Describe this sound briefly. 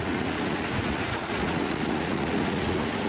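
Fireworks display: aerial shells bursting one over another in a continuous barrage of booms and crackle, with a few sharper cracks.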